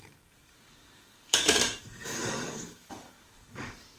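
Flour being poured from a container into a stainless steel stand-mixer bowl: a short rushing noise about one and a half seconds in, then a fainter hiss.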